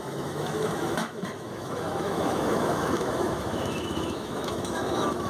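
Diced potatoes frying in oil on a large flat iron griddle at a street food stall, with people talking in the background.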